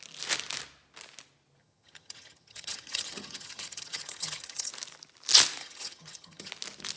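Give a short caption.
Clear plastic packaging crinkling and rustling as it is handled and pulled open, in irregular bursts with a few loud crackles.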